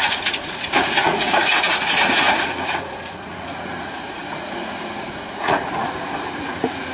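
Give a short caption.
Komatsu PC210 hydraulic excavator's diesel engine running steadily, with two stretches of gravel and stones rattling and scraping.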